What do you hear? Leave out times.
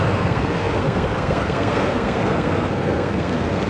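Steady rushing of wind on the microphone mixed with the wash of water along a passing container ship's hull.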